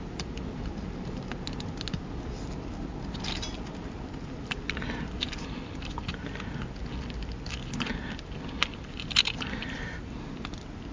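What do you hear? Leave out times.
Scattered small metallic clicks and taps from handling the opened mechanism of an Alpine 5313 car cassette deck, a few sharper ticks standing out, over a faint low steady hum.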